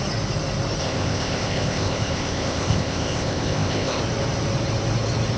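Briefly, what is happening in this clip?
Lorry running with a steady rumble of engine and road noise.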